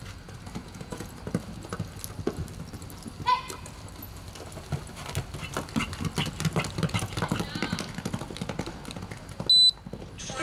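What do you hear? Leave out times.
A horse galloping a barrel racing pattern on arena dirt.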